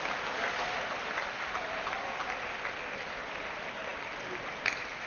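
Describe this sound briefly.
Spectator applause dying away, with a faint murmur of crowd voices.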